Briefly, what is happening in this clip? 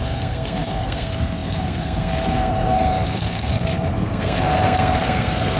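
Water jetting from a garden hose spray gun and splattering on stone paving and leaves: a steady hiss with irregular spatters.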